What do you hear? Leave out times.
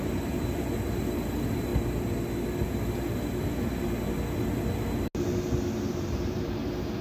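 Steady running noise of a train in motion, heard from inside a carriage at an open window.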